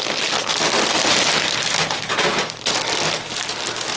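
Plastic packaging crinkling and rustling: an orange poly mailer and the plastic wrap of a car seat cushion being handled as the cushion is pulled out. It is a continuous dense crackle, loudest about a second in, easing toward the end.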